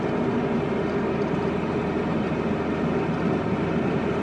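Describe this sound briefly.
Steady engine and road noise from inside a moving van, as heard on a film soundtrack.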